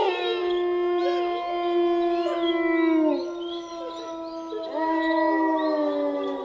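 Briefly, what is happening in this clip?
Horror ringtone of several canines howling together.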